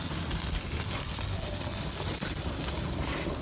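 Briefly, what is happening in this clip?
Sausage slices and scrambled eggs frying on a Blackstone flat-top griddle.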